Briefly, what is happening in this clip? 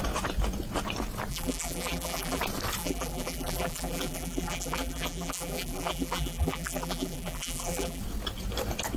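Close-miked mukbang eating of luchi and meat curry by hand: steady chewing and lip-smacking, a constant run of short wet clicks, with fingers tearing the soft puffed luchi and working it through the curry.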